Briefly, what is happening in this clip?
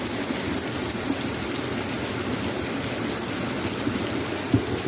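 Heavy rain pouring down onto a flooded street, with floodwater running over the pavement: a steady, dense hiss.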